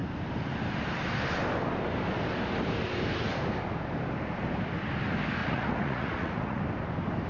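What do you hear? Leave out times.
Steady road and engine noise from a car being driven, with a few light clicks.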